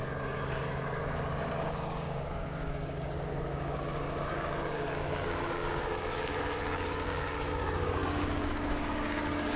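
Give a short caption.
Small two-bladed helicopter flying close by with a steady rotor and engine sound.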